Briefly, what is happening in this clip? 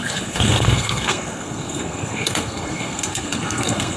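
A flock of house crows and house sparrows feeding together.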